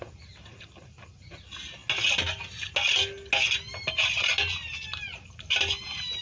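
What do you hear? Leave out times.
Metal spoon and fork clicking and scraping on a stainless steel plate.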